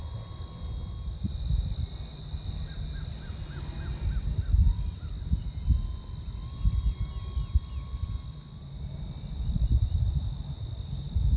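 Rural outdoor ambience: a steady high insect drone with scattered bird chirps and short runs of quick notes, over a low rumble of wind on the microphone. A sharp click at the very end.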